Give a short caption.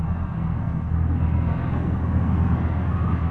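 Steady low rumble of a running engine, with a few low droning tones.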